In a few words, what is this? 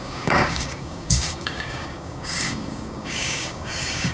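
marker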